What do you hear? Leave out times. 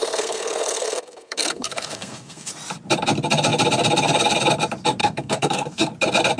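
A round file rasping across a wooden knife handle held in a vise, in several stretches of steady scratchy filing separated by short breaks.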